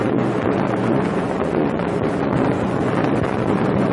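Irregular, scattered typewriter key clacks over a steady low hum and hiss.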